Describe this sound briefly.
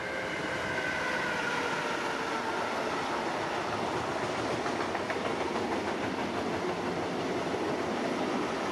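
Container freight train passing close by.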